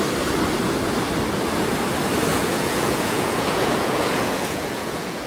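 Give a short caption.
Sea waves breaking and washing over rocks on a rocky shore.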